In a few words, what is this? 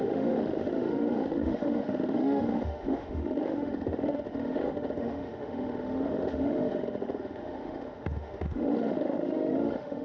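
motorcycle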